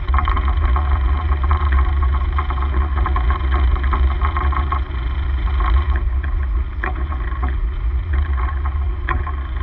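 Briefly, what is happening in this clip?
Steady low rumble of a sportfishing boat at sea, with engine and water noise running under the deck.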